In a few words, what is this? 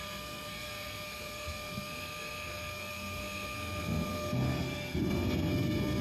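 hydraulic pump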